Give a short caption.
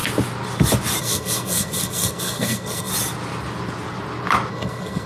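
Wooden rolling pin rolling out flatbread dough on a marble rolling board: rubbing and scattered knocks of wood on stone.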